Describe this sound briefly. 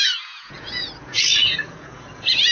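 Fulvous whistling ducks giving short, squeaky whistled calls.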